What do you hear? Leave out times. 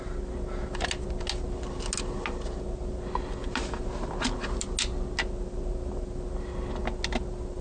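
Scattered light clicks and taps of a small screwdriver and the plastic case of a Casio fx-9750GIII graphing calculator being worked on and opened up.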